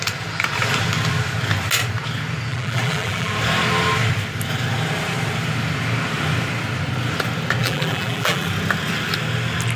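Plastic toy base being handled while its battery compartment cover is snapped shut, giving two sharp clicks over a steady low hum.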